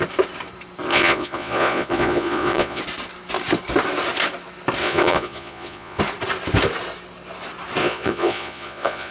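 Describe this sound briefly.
A cardboard box being unpacked by hand: scattered knocks and scrapes of cardboard and contents.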